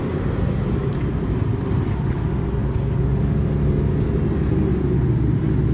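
A car engine running at low revs, a steady low rumble that grows a little louder toward the end.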